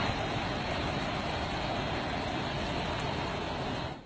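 Motorcycle exhaust silencer shooting a long jet of flame: a steady rushing noise that cuts off suddenly at the end.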